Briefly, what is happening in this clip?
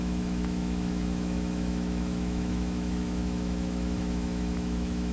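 Steady electrical hum with even hiss from the playback of blank videotape, with no recorded program on it.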